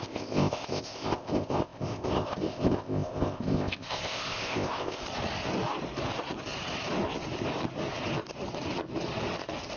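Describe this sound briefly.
Close-miked crunching of fluffy freezer frost being bitten and chewed, a dense, continuous crackle of many small crunches, mixed with the crumpling of frost squeezed in gloved hands.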